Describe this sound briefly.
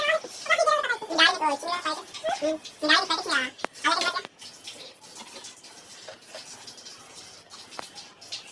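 People talking in a small room.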